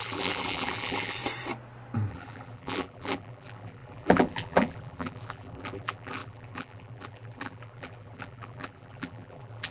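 A person sipping from a bowl for about two seconds, then scattered small clicks and smacks of chewing and mouth sounds.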